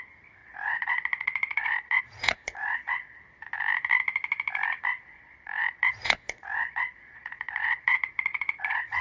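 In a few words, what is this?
frog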